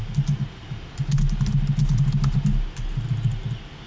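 Typing on a computer keyboard: quick runs of key clicks with low thuds, a short lull about a second in, then a longer run.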